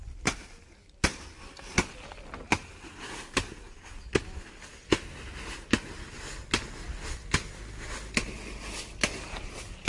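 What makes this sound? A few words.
knocking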